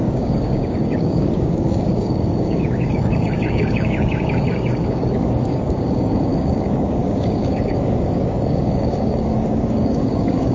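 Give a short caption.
Outdoor ambience.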